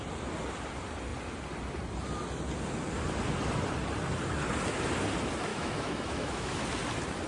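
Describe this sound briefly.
Sea surf on a sandy beach: waves breaking and washing up the shore.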